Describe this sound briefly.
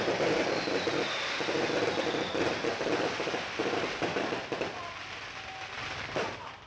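Fireworks going off.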